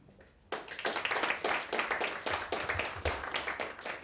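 An audience applauding, breaking out suddenly under a second in and carrying on as dense, steady clapping.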